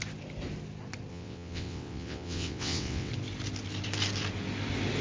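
Bean pods being snapped off the vine by hand, a run of small sharp snaps and leafy crinkling, over a steady low hum that grows louder near the end.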